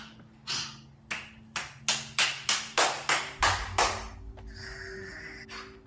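About a dozen sharp hand smacks (claps or slaps), coming faster and faster, then stopping a little past the middle, over a low steady hum.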